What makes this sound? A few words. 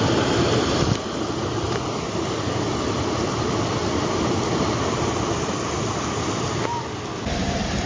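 rushing water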